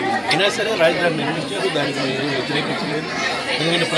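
A man speaking, with other voices chattering behind him.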